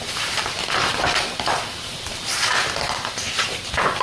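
Pages of a picture book being turned and handled: several soft paper swishes and rustles.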